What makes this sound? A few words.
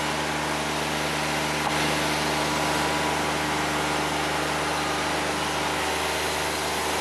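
sawmill engine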